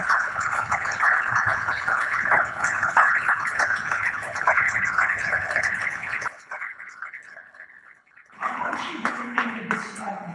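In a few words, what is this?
applause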